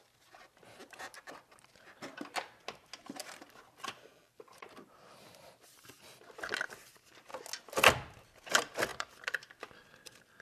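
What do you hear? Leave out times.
Scattered clicks, clinks and knocks of small hard objects being handled, irregular and uneven in loudness.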